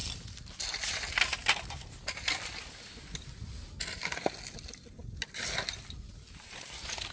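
Irregular crunching and scraping on stony rubble and gravel, with many sharp clicks, over a steady low rumble.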